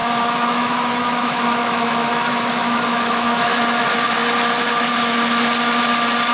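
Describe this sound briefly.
Claas Jaguar 970 forage harvester chopping maize: a steady, even-pitched whine from its spinning cutterhead and blower, running at full work, over the hiss of chopped crop blowing through the spout.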